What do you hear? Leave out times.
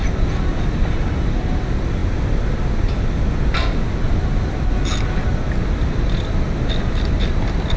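Hand tools clinking on car parts.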